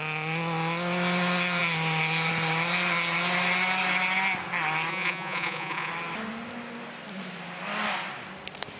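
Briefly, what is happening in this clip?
Rally cars at full throttle, one after another.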